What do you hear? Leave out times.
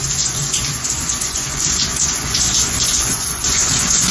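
Shower running.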